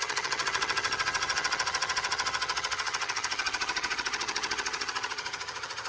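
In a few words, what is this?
car engine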